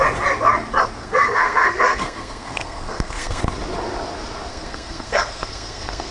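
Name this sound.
dog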